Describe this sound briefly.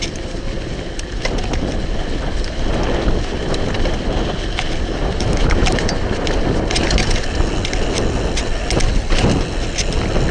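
Mountain bike ridden over a rough sandy dirt trail: a continuous rumble of the tyres on sand and dirt with many sharp rattles and clicks from the bike over bumps.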